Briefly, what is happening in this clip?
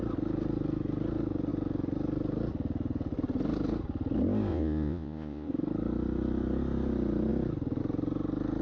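2018 KTM 350 EXC-F's single-cylinder four-stroke engine under way off-road, its pitch repeatedly rising and falling as the throttle is opened and rolled off.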